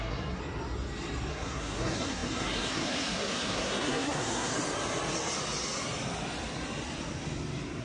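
Jet airliner on approach to land, passing low overhead: a continuous jet engine roar that swells to its loudest about halfway through, with a high hissing whine on top, then eases slightly.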